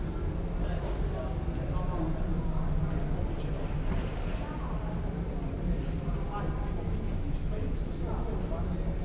Ascolto il tuo cuore, città, I listen to your heart, city. Several chapters **SCROLL DOWN FOR ALL RECORDINGS** - Friday afternoon May 1st with laughing students in the time of COVID19 Soundscape
"Friday afternoon May 1st with laughing students in the time of COVID19" Soundscape
Chapter LXIII of Ascolto il tuo cuore, città. I listen to your heart, city
Friday May 1stth 2020. Fixed position on an internal terrace at San Salvario district Turin, fifty two days after emergency disposition due to the epidemic of COVID19.
Start at 3:43 p.m. end at 4:09 p.m. duration of recording 25’46”
Piemonte, Italia, 1 May 2020